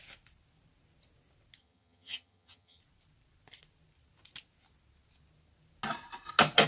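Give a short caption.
Scissors snipping open the thin plastic wrapper of a block of modelling clay.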